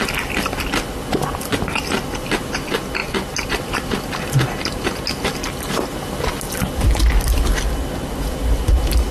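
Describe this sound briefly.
Close-miked chewing of spicy stir-fried cartilage (pork cartilage and chicken feet), with many irregular wet crunches and sharp clicks as the gristle is bitten through.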